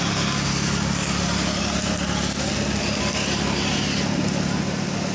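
Steady low hum of an engine or motor running, even throughout.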